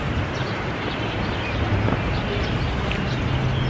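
Outdoor city ambience: a steady low hum with a few faint, short high chirps, typical of small birds.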